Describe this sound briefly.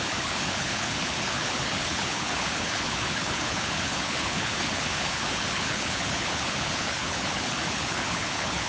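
Water pouring over a concrete dam spillway, a steady even rush with no breaks.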